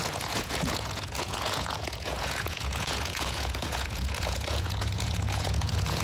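Clear plastic bag and tissue paper crinkling and rustling as a small jewelry piece is unwrapped, with a few sharper crackles.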